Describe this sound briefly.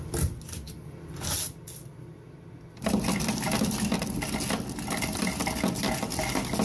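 A knife cutting into a whole watermelon.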